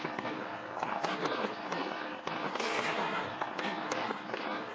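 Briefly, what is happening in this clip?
Aerial fireworks display: shells bursting one after another in a dense, near-continuous string of bangs and crackles.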